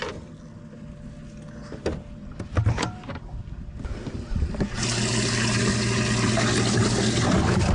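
A few hard knocks of boat hatch lids, then for about three seconds a steady rush of water over a motor hum that starts and cuts off suddenly, typical of a bass boat's livewell pump running.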